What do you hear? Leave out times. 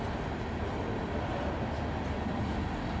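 Loaded freight train's coal hopper cars rolling past, wheels clicking over the rail joints.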